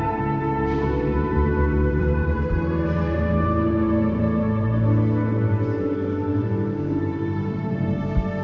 Bonn, Münster / Cathedral, Letzter Soundcheck vor Hochzeit / Last Soundcheck before wedding